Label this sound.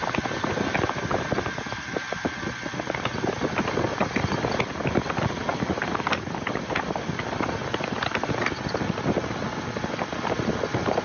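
motorcycle engine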